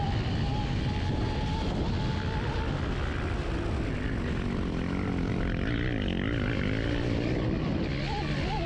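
Electric dirt bike's QS138 brushless motor and gear reduction whining under way, its pitch wavering up and down with throttle and speed, over a steady rush of noise.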